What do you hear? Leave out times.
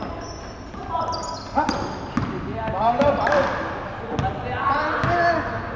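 Basketball bouncing on a wooden gym floor: sharp thuds at irregular intervals.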